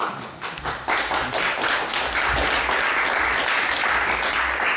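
Audience applause: many people clapping, building up over the first second and holding strong.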